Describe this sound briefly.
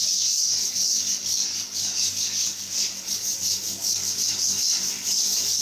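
A cloth wiping chalk off a blackboard in quick repeated rubbing strokes.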